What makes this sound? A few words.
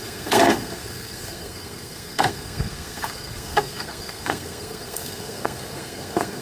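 bamboo poles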